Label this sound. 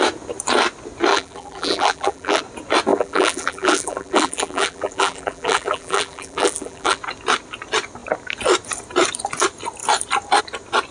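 chewing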